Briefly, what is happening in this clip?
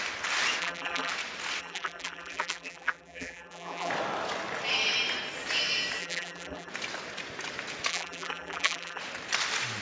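Celluloid table tennis ball clicking off bats and table.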